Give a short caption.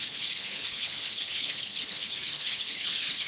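A colony of village weavers chattering and buzzing all at once, a continuous dense din of many birds.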